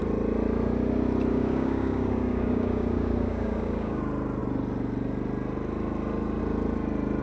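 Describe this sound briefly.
Yamaha Grizzly ATV's single-cylinder engine running steadily as the quad is ridden along, heard close up from on board.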